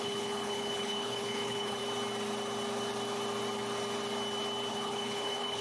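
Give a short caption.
Router running steadily at speed with a constant whine, its bit set into the plywood.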